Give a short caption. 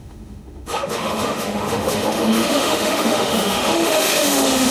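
Classical guitar ensemble making a dense, noisy, machine-like texture instead of plucked notes, with a few wavering sliding pitches underneath.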